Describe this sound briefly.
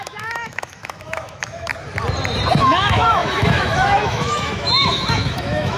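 Sounds of a basketball game in a gym: a ball being dribbled on the hardwood, with sneakers squeaking on the floor in short chirps throughout, mixed with spectators' voices.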